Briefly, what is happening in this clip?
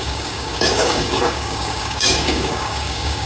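Chopped bottle gourd (dudhi) sizzling in a pan while it is stirred, with a steady hiss and sharp metal scrapes and clinks of the spatula against the pan.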